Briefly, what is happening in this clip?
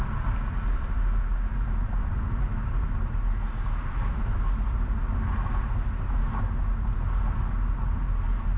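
Car being driven at city speed: a steady low rumble of engine and tyres on the road.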